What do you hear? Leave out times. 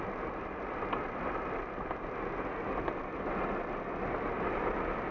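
Steady tyre and wind noise heard from inside a car driving along the road, with a few faint ticks.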